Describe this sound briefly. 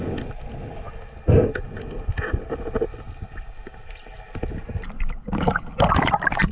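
Underwater sound picked up by a diver's action camera.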